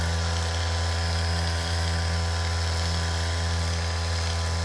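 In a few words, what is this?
sprayer pump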